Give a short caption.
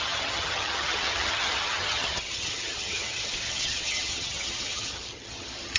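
Wind blowing across an outdoor microphone: a steady hiss with an uneven low rumble of buffeting.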